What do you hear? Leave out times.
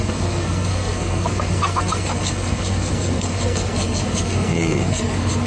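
Chickens clucking and calling.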